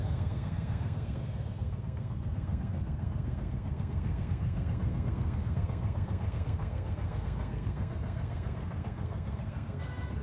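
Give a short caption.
Diesel engine of a homemade three-wheeled công nông truck, fitted with a 40 hp engine, running with a rapid steady chugging as it drives off.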